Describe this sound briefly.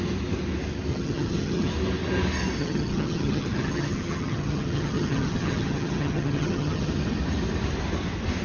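Freight cars (covered hoppers, tank cars and a boxcar) rolling slowly past on the rails, a loud steady rumble of steel wheels on track. Brief high wheel squeals come a few times as the cars enter the curve.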